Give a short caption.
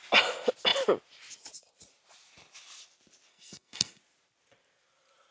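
Scattered knocks and clicks of things being handled.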